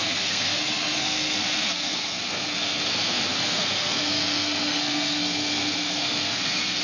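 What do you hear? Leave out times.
Corded electric walk-behind floor scrubber running steadily as it scrubs wet concrete: a loud, even motor rush with a steady low hum.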